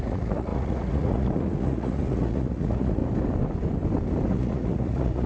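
Wind buffeting the microphone of a two-wheeler coasting with its engine off: a steady, loud low rush of wind with no engine note.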